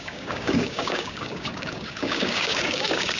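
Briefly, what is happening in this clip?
Crab pot hauled up out of the water over the side of a small aluminium boat.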